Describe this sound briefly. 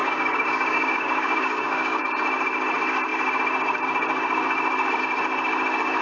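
Diesel engine sound from a sound-fitted OO gauge model locomotive playing through its small speaker: a steady drone with a high whistle over it, against constant hall noise.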